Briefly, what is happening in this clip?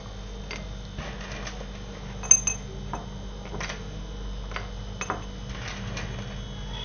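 Pieces of broken slate pencil clicking and clinking as they are picked up and dropped into small terracotta diyas. The taps are faint and irregular.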